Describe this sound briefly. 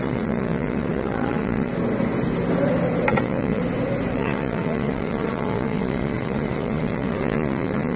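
Steady hum and hiss of a coffee bar's background machinery and room noise, even throughout, with no distinct event; the milk pour itself is not heard.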